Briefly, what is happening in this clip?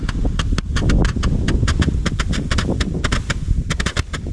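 Consumer firework star-shot battery (Leuchtkugelbatterie) firing its stars one after another.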